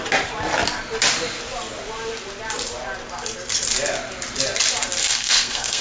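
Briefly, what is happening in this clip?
O-Pee-Chee Platinum hockey card boxes and foil packs being handled and opened on a table: scattered knocks and clicks of cardboard, with crinkling and tearing of wrappers.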